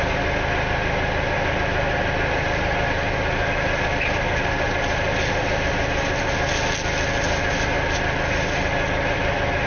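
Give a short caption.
A steady mechanical hum of a running engine or machine, made of several steady tones.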